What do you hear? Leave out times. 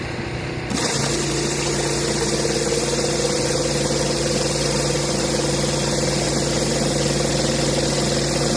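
Pressure washer engine running steadily under the hiss of water spray from a rotary flat surface cleaner working a rubber wet pour surface.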